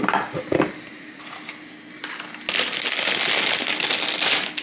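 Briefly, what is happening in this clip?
Kitchen prep: a knife cutting into potatoes with small scattered clicks.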